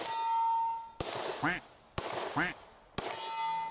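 Four pistol shots about a second apart, each answered by the clang of a steel target hit. The target rings on with a clear tone that fades over most of a second.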